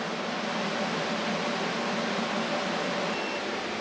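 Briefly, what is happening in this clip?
Air-cleaning unit's fan running: a loud, even rush of air with a faint steady hum under it.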